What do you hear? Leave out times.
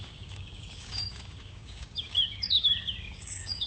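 Small songbirds chirping in many quick, falling calls over a steady low rumble, with a few sharp handling clicks.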